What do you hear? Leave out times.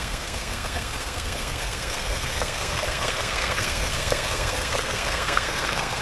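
Glacial meltwater river running fast: a steady noise of rushing water.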